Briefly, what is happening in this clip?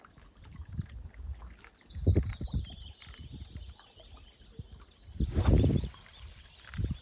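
A pike rod being cast out with a sardine dead-bait.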